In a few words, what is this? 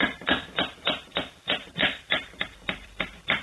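bread knife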